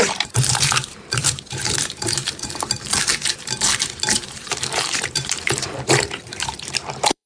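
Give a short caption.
Hands squeezing, pressing and stretching slime in several short clips: bead-filled floam, slime pushed through a wire mesh, and pink slime with crunchy pieces. The result is runs of crackling, popping and crunching.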